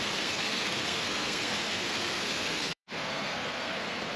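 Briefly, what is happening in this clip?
Waterfall on Shoal Creek pouring over a rock ledge: a loud, steady rush of falling water.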